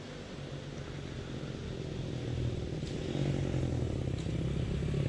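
Dirt bike engines: one idling close by while another dirt bike approaches, its engine growing steadily louder.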